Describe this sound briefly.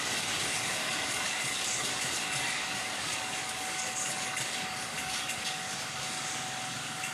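JR 205 series electric commuter train running past close by.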